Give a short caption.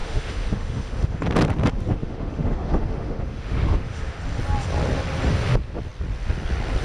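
Storm wind buffeting the microphone: a loud, gusty rumble that rises and falls unevenly.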